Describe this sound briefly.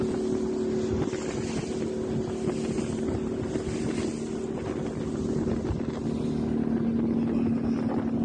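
Motorboat engine running steadily at speed while towing a parasail, with wind buffeting the microphone and water rushing past the hull.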